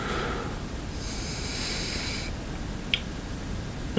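A long breath out through the nose close to the microphone, starting about a second in and lasting a little over a second, with a single faint click about three seconds in.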